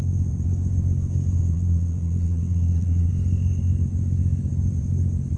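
Steady low rumble with no clear pitch, and a faint steady high-pitched whine above it.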